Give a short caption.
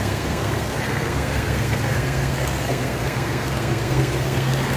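Shallow river rushing steadily over stones, with a steady low hum underneath.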